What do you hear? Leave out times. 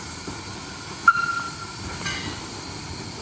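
Small Hunslet narrow-gauge saddle-tank steam locomotive running slowly, its steam hissing steadily, with a few light knocks.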